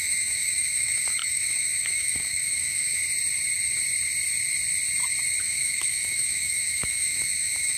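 Steady, high-pitched drone of an insect chorus, even and unbroken, with a few faint scattered ticks.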